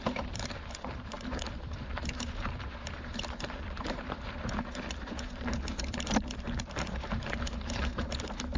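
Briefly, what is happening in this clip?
Mountain bike tyres crunching over a gravel and rock dirt road with the bike rattling: a dense patter of small clicks and knocks.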